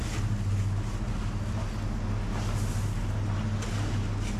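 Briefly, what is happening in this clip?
Boat engine running steadily at an even pitch while the boat is under way, with wind on the microphone and occasional short sharp noises over it.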